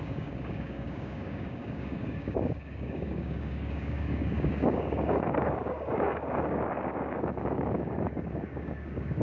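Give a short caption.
Speedboat outboard motor running steadily under way, a constant low drone, with gusty wind buffeting the microphone.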